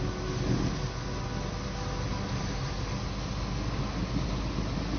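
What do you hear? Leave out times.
Semi truck cruising on a highway, heard from inside the cab: a steady engine drone with tyre and road noise.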